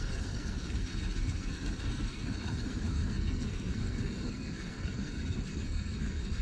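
Steady outdoor background: wind rumbling on the microphone, with faint distant traffic.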